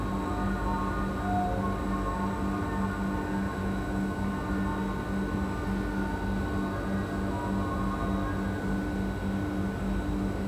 Soundscapes > Urban
Splott - Water Tower Electrical Hum Ice Cream Van - Splott Beach Costal Path
fieldrecording, splott, wales